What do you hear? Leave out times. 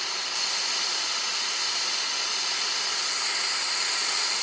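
Steady hiss of compressed shop air rushing through an Airlift venturi vacuum bleeder as it works the cooling system toward its test level.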